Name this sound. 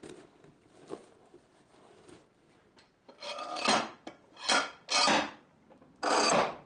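workshop handling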